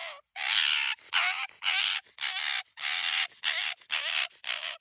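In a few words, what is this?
arctic fox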